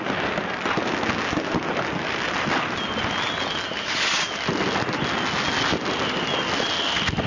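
Fireworks and firecrackers going off in dense, continuous crackling and popping, with a sharp bang about four seconds in and another near the end. From about three seconds in, a high whistle wavers above the crackle.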